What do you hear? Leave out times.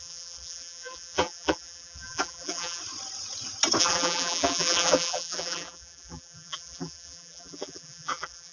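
Kitchen cooking sounds at a steel pot on a gas stove.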